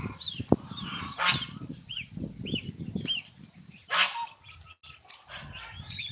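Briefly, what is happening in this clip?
Goslings and young chickens peeping and chirping in many short, high calls as they feed.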